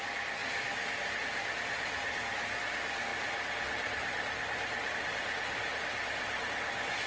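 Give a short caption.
Band sawmill running steadily and sawing a teak log, a constant mechanical drone with a steady whine from the blade.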